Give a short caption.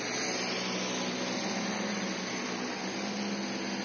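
Steady road traffic noise.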